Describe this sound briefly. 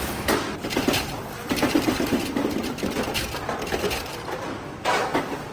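Workshop sound of sheet-steel motorcycle fuel tank parts being handled and spot-welded.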